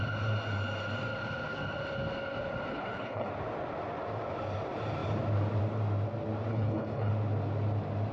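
Glacier Express metre-gauge train running, heard from aboard: a steady rumble and low hum, with a high whine that fades out about two and a half seconds in.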